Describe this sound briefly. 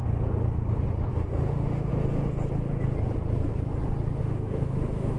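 Motorcycles riding along a road: a steady low engine hum mixed with wind and road noise, without a break or change.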